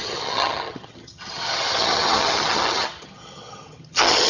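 A man blowing up a rubber balloon by mouth: long, breathy puffs of air, each about a second and a half, with short pauses for breath between them.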